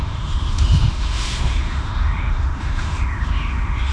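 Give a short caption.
Outdoor woodland ambience: a steady low wind rumble on the microphone, faint songbird chirps and footsteps swishing through long grass.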